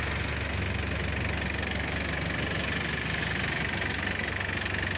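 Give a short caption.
Mitsubishi truck's diesel engine running.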